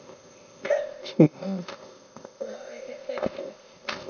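A steady high-pitched chorus of insects in summer woodland, with irregular footsteps on the trail.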